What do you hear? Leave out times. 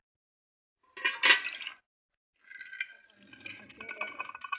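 Metal ladle stirring liquid kadhi in a metal pot: sloshing, with the ladle scraping and clinking against the pot in several short bouts.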